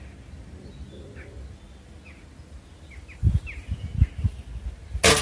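A BSA Lightning XL SE .177 air rifle fires a single sharp shot near the end. Before it there are faint bird chirps and some low rumbling.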